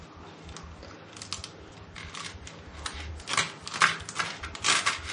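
Kitchen knife chopping spinach leaves on a wooden cutting board: a run of short, irregular knife strokes, faint at first and louder from about three seconds in.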